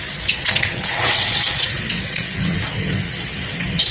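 Hot cooking oil in a kadai sizzling faintly with a spoonful of mustard seeds just added, with a few sharp ticks as the seeds begin to splutter. The hiss swells briefly about a second in.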